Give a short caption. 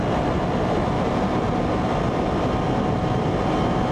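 Ducati Monster 795's air-cooled L-twin engine accelerating hard through several gears, each climb in pitch broken off by a shift.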